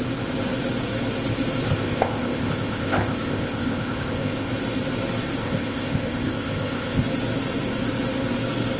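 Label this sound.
kitchen knife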